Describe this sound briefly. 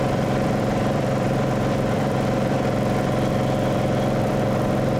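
Cirrus SR22's six-cylinder Continental engine and propeller at climb power, a steady drone heard inside the cabin during the climb-out after takeoff.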